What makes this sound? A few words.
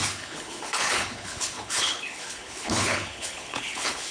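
footsteps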